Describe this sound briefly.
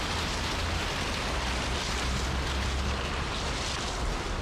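Steady city traffic noise.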